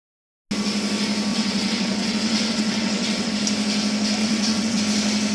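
Silent for under a second, then a steady low machine hum over a hiss of churning water: a wastewater flocculation tank with its mixer running.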